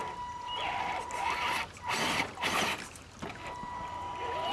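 Axial SCX10 II RC crawler's electric motor and geared drivetrain whirring in several short surges as it climbs a rock in a stream, over the sound of running water.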